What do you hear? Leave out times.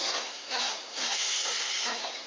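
LMS Black Five 4-6-0 steam locomotive starting away with its train.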